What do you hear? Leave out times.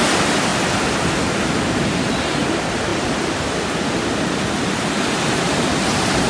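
Sea surf breaking and washing up a sandy beach: a steady, even rush of waves.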